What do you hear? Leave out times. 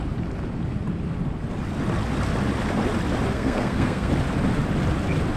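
Steel carriage of a canal inclined-plane boat lift rolling on its rails into the water: a steady low rumble with a few faint clinks.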